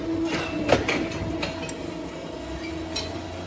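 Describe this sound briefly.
A cow hoof-trimming crate at work.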